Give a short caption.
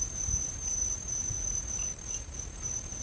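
Insects trilling steadily at a high pitch, faint, over a low uneven rumble.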